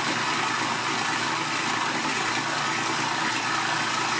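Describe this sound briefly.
Electric food processor motor running loud and steady, blending ground fish with red curry paste.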